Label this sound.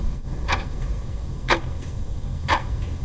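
clock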